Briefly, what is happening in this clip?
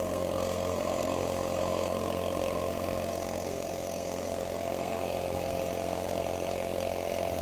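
Oil-lubricated piston air compressor running steadily on a newly replaced valve reed, pumping up tank pressure. Its hum holds an even pitch.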